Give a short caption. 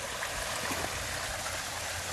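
Water from a pondless waterfall running over rocks: a steady, fairly faint trickling rush.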